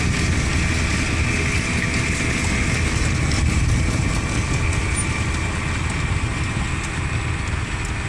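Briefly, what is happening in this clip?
Tractor running at a steady working pace while a Struik Varix 3000 bed former shapes soil ridges: a continuous low mechanical rumble of engine and implement.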